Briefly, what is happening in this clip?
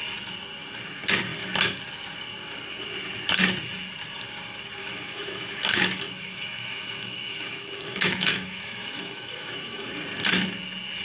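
Plastic marble-run machine at work.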